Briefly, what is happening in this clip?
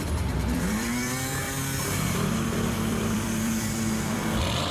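Audi RS6 C7's twin-turbo V8 through a Milltek straight-pipe exhaust, very loud, revving and accelerating hard several times. Each pull rises and falls in pitch, partly echoing in a road tunnel.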